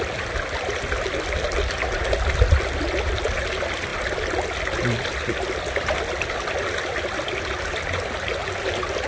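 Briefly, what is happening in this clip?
Creek water running steadily over rocks, a continuous rushing haze.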